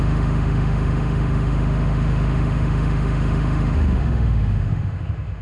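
Small lawn mower engine running steadily, then near the end it slows and fades out.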